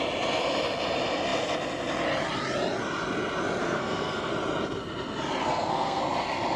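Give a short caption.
Handheld gas torch burning with a loud, steady roar.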